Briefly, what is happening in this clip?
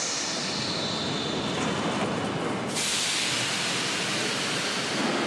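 Tashkent Metro train running.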